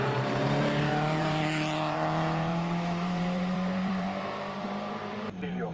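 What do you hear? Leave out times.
A hillclimb racing hatchback's engine at full throttle, the revs climbing and dropping with gear changes and through the bends, in several passes joined by abrupt cuts.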